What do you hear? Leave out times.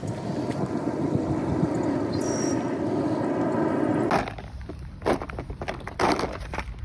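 Outdoor movement and handling noise, uneven and full of small knocks.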